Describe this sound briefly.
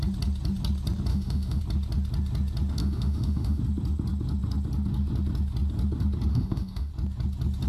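V-twin cruiser motorcycle engine running loudly through its chrome exhaust pipes with a steady, pulsing firing rhythm.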